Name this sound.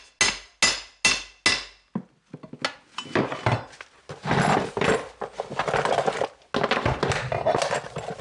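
rotary tool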